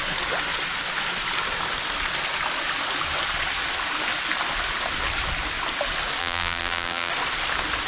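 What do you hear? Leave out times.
Shallow stream trickling and splashing over rocks, a steady watery hiss.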